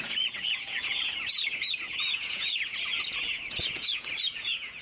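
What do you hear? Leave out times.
A large flock of broiler chicks peeping without pause, a dense chorus of many overlapping short, high cheeps.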